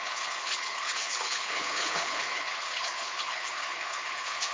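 Food frying in hot oil: a steady sizzle with frequent crackles and pops.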